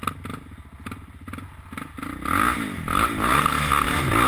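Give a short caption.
Suzuki sport ATV engine idling, with a few knocks.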